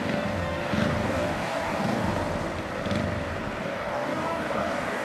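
Small motorbike engines idling while stopped in traffic: a Honda Monkey 88cc minibike with a racing exhaust and a Yamaha Jog scooter. A steady pitched drone runs throughout, with low pulses about once a second in the first few seconds.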